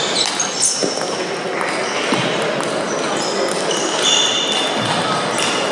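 Table tennis ball clicking sharply a few times off bat and table in the first second, over the steady din of a large hall where other matches are being played. Short high squeaks of shoes on the sports floor follow, the longest about four seconds in.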